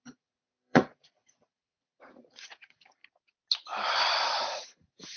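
Microphone handling noise as the streaming device is picked up and carried: a short knock about half a second in, then a second-long rubbing hiss near the end.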